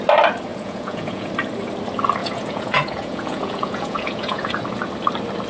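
Thin egg-curry gravy bubbling at a boil in a kadai as raw eggs poach in it. There is a brief splash just after the start and a sharp knock about three seconds in.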